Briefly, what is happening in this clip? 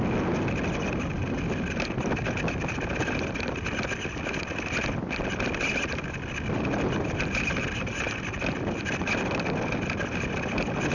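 Wind buffeting the microphone of a small camera hung from a kite line: loud, unsteady rumbling that swells and fades, with a steady high-pitched whine running through it.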